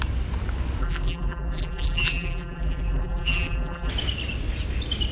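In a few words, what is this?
bird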